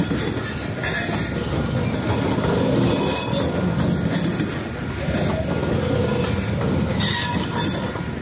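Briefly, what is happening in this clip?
Freight train of covered hopper cars rolling past close by: a steady rumble of steel wheels on rail, with high-pitched wheel squeals that come and go many times.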